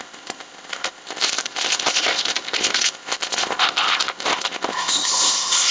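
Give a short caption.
Quick clicks and rattles of computer parts being handled.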